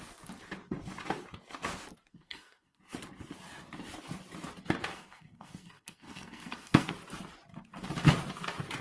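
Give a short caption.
Packaging rustling and crinkling as hands rummage in a cardboard box.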